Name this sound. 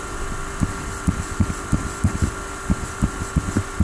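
drawing tablet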